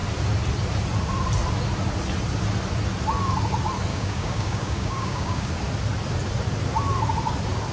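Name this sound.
bird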